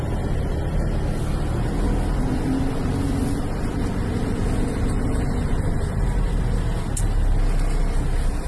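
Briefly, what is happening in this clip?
Engine and road noise of a car driving in slow traffic, heard from inside the cabin.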